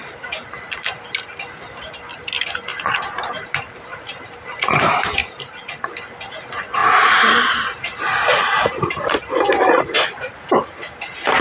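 A brass clock movement being handled and turned over in the hands: scattered, irregular small metallic clicks, with a few brief rustling handling noises.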